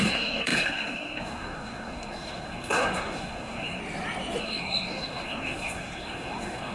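Sharp knocks, about two a second near the start with the loudest about half a second in and one more about two and a half seconds in. Over them a bird gives a rapid high trill twice, once at the start and again near the end.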